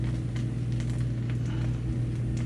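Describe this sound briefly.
A steady low electrical hum, with faint scattered ticks and crackles over it.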